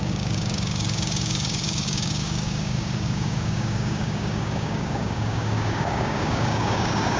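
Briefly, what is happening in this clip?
Road traffic: a steady low engine hum.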